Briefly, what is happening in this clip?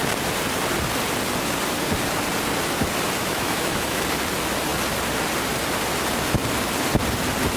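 A steady, even rushing noise.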